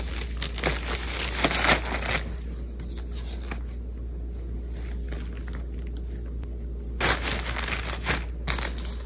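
Thin plastic shopping bag crinkling and rustling in short bursts as knit sweaters are handled in it, with a quieter stretch in the middle.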